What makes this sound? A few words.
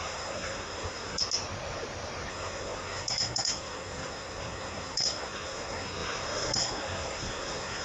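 computer mouse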